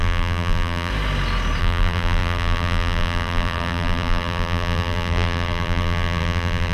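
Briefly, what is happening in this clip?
Vauxhall Corsa hatchback's engine running at low revs as the car moves slowly, its note wavering a little.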